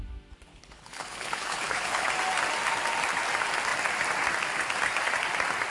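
The band's last held chord fades out, and about a second later the audience breaks into applause that builds quickly and then holds steady.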